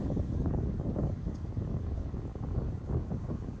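Low rumbling wind noise buffeting the microphone, steady throughout with irregular gusts.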